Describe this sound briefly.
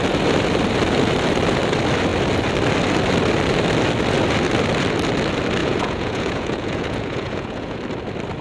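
Steady wind rush and engine noise from a motorcycle riding uphill at speed, heard from an onboard camera.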